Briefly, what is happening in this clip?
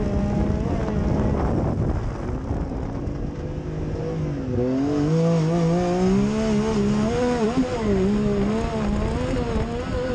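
Yamaha YXZ1000R's three-cylinder engine under race load, heard from the driver's seat: the engine note climbs and falls over and over as the driver accelerates and lifts through the turns.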